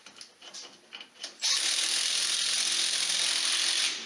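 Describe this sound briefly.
Cordless power driver running bolts in on an ATV's rear hub knuckle: three steady runs.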